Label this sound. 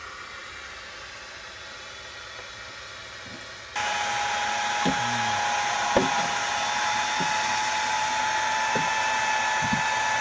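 power tool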